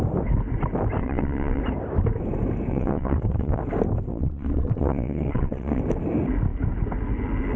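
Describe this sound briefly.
Dirt jump bike riding down a dirt trail: tyres rumbling over packed dirt, with many short knocks and rattles from the bike over bumps.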